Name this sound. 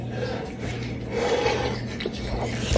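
breathing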